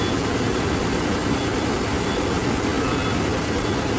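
Howo 371 truck's diesel engine idling steadily, a low, even rumble heard inside the cab.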